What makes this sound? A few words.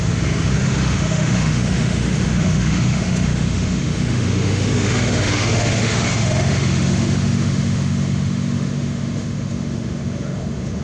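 vehicle engine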